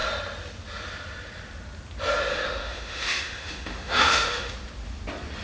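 A man breathing hard, winded from lifting a heavy sandbag: after a quiet second or two, four short, heavy breaths in and out from about one and a half seconds in.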